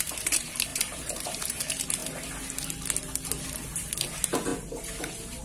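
Thin plastic wrapper crinkling and crackling in the fingers as a new sealed ball bearing is unwrapped, giving a run of small irregular clicks.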